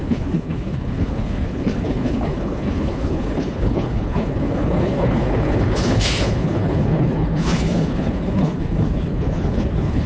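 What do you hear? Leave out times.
Passenger train of ICF coaches running along the track: a steady rumble of wheels on rails with light clickety-clack.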